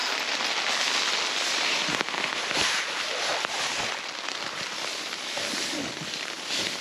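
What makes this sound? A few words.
rain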